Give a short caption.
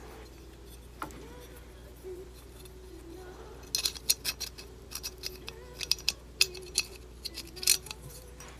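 Small steel parts of a Kimber Ultra Plus CDP, a compact 1911-pattern pistol, clicking and tapping as they are handled and fitted during reassembly.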